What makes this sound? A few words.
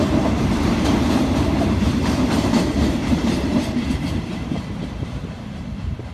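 freight train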